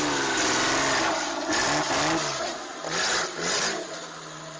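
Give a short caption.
Engine of a small lifted off-road 4x4 revving in repeated bursts as it crawls over rocks.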